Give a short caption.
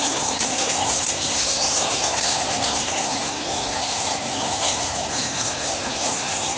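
Aeration bubbling in a fish tub: air bubbles rising from two underwater outlets and breaking at the surface in a steady trickle, over a low steady hum.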